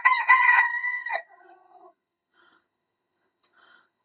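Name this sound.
rooster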